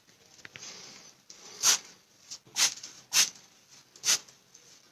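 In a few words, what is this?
tattoo machine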